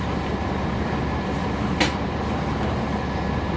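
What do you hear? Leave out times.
Inside a 2011 NABI 40-SFW transit bus, heard from the back seat: its Cummins ISL9 inline-six diesel runs steadily under way, with a thin steady whistle over the rumble.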